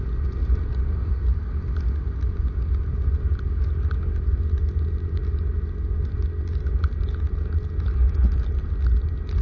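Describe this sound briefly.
Heavy rainstorm: a loud, steady low rumble with many scattered sharp ticks of raindrops.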